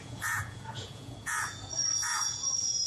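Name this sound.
crow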